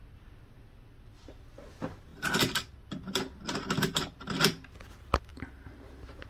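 Metal camera-rig accessories being handled: a quick run of clicks and knocks over about three seconds as a ball-head mount with a phone clamp is worked loose and lifted off the camera cage, then one sharp click.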